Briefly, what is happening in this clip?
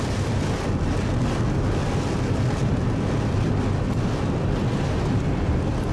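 Heavy wind-driven rain beating on a moving vehicle, heard from inside the cabin as a steady loud rush.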